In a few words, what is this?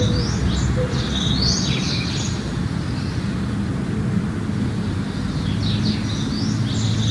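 bird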